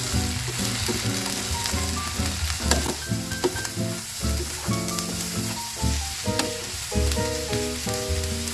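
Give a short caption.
Sliced eggplant, onion and tomato sizzling in a nonstick frying pan as a spatula stirs and turns them, with occasional sharp clicks of the spatula against the pan.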